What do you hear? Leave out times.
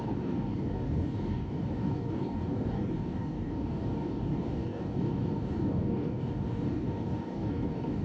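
Steady cabin noise inside an Airbus A320 airliner in descent: a dense rumble of engines and rushing air, with a faint steady hum running through it.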